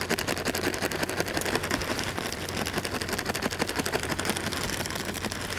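Cast-iron pan of paella stock boiling over a wood campfire, with dense, rapid bubbling and crackling as dry rice is poured in from a bag. The sound swells into a louder rush near the end.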